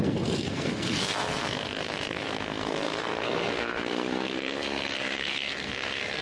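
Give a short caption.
Single-cylinder 250 and 450 cc dirt bike engines racing, several bikes revving hard and easing off in turn as they pass. Their pitches overlap, rising and falling throughout.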